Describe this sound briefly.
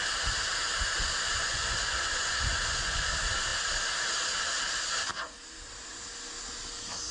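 Handheld plasma cutter cutting steel plate, a steady loud hiss of air and arc.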